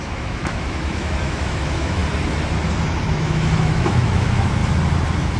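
Street traffic: a steady low rumble of passing vehicles, swelling a little past the middle as one engine draws nearer, with a faint click under half a second in.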